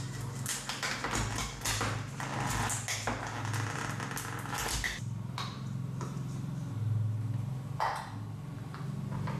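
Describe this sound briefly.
Hands handling and taking apart an LED light bulb: scattered clicks, taps and light scrapes of plastic and metal parts on a tabletop as the dome comes off and the LED circuit board is pulled from the plastic housing. A steady low hum runs underneath.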